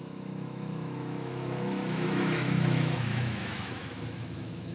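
Low engine hum of a passing motor vehicle, swelling to its loudest about two and a half seconds in and then easing off.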